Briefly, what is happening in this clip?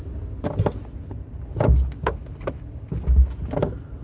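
Clutch pedal of a 1987 Porsche 911 being worked down and back up, giving a series of irregular knocks and clunks as it stops against a wooden pedal board fitted to limit its travel, over a low steady hum.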